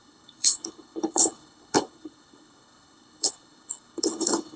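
Steel balls snapping onto a magnet and against each other: a few sharp metallic clicks about a second apart, then a quick run of small clicks and rattles near the end.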